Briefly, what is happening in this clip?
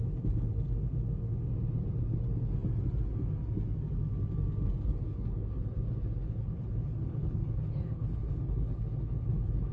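Steady low rumble of a vehicle on the move, engine and road noise.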